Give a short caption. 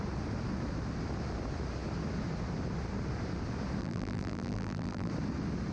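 Light aircraft's piston engine and propeller running at steady power in flight, a continuous drone mixed with wind rush.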